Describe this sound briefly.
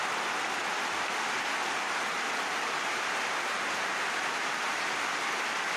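Large stadium crowd applauding, a dense, steady wash of clapping.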